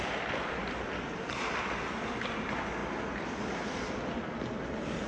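Rink noise during a hockey game: a steady rushing hiss with sharp knocks near the start, about one and a half seconds in, and about two and a half seconds in.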